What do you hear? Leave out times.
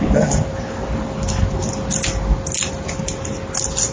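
Duct tape being wrapped around a cable and pressed down, giving faint, scattered sticky crackles.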